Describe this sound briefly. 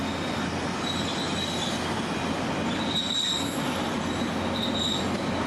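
Freight train of bogie tank wagons rolling past: a steady rumble and clatter of wheels on rail.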